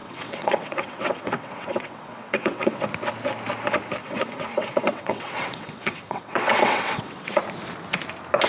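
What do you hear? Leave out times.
Small metal power steering pump parts and hand tools being handled during reassembly: irregular light clicks and taps.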